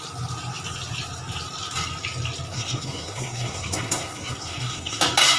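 Hot oil sizzling and crackling in a kadai with a cumin and bay-leaf tempering, a steady hiss that flares up louder briefly near the end.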